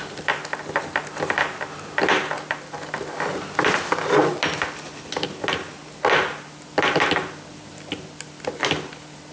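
Handling noise from a thin power cable being uncoiled and shifted by hand: irregular light clicks and rustles as the cable and its plug knock against plastic and the wooden tabletop.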